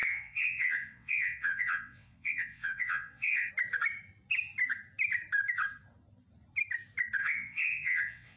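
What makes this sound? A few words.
bulbul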